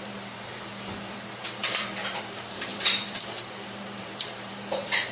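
Light metallic clinks and knocks from a stainless steel cooking pot and utensils, a few scattered about two, three and five seconds in, over a steady low hum.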